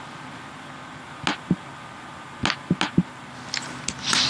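About eight sharp computer clicks, spread unevenly and some in quick pairs, from a mouse button and keyboard keys as a cell in a form is clicked and typing begins.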